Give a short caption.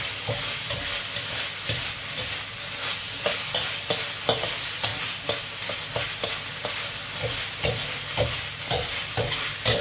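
Minced pork frying in a metal wok, a metal spatula scraping and clacking against the pan as it is stir-fried.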